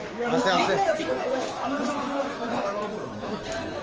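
Several people talking at once, indistinct chatter of voices in a small room.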